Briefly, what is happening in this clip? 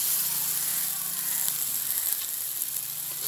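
Yogurt and spice paste sizzling in hot oil in a metal kadai.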